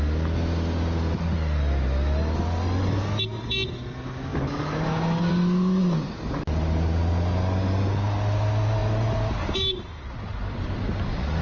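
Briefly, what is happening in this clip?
Sportbike engine pulling and easing off through the gears. Its pitch rises on each pull and drops at each shift, over wind noise.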